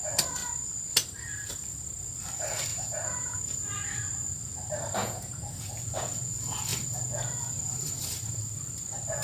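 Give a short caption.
Insects keeping up a steady high-pitched drone over a low steady hum, with a handful of sharp knocks scattered through.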